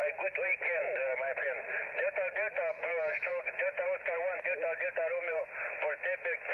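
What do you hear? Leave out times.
A distant amateur station's voice received on single sideband through a Yaesu FT-817 transceiver's speaker on the 20 m band: continuous talk with the thin, narrow sound of SSB radio audio.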